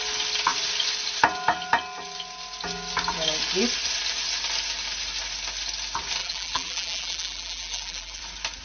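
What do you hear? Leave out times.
Red onion rings sizzling in hot oil in a frying pan, with metal tongs clicking against the pan as the rings are turned.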